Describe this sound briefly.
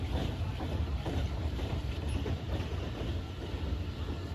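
Steel family roller coaster train running along its track, a steady rumble of wheels on rails with some clatter.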